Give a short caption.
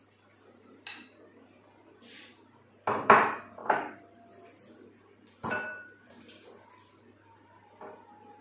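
Glass bowls clinking and knocking as raw chicken pieces are handled and dropped from one bowl into a cut-glass bowl: about half a dozen separate knocks, some ringing briefly.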